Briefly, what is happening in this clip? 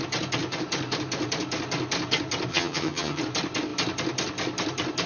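CNY portable computerized embroidery machine stitching at speed: a fast, even chatter of needle strokes as the hoop moves the fabric under the needle.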